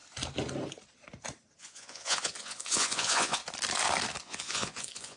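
Foil wrapper of a Topps Holiday baseball card pack being torn open and crinkled. The crackling is faint at first and loudest in the middle, as the foil is ripped apart.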